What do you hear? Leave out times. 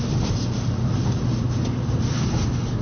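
Running noise inside a moving Shinkansen passenger car: a steady low hum and rumble from the train on the track.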